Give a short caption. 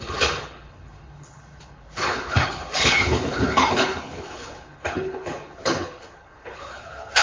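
Kitchen work clatter.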